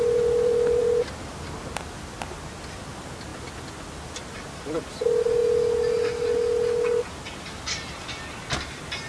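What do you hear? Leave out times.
Telephone ringback tone of an outgoing call ringing at the other end.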